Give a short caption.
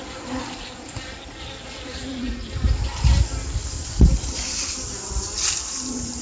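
Honey bees buzzing at an open hive box, a faint wavering hum. Low thumps come through.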